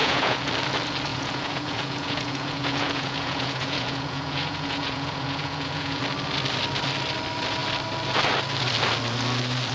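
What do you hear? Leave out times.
Yamaha FZ6N motorcycle's 600 cc inline-four engine with an aftermarket Leo Vince exhaust, heard onboard under heavy wind rush. It runs at high, steady revs.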